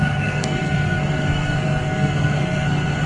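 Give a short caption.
Steady cabin noise of an airliner's jet engines running while the aircraft taxis: an even low hum with a constant whine above it.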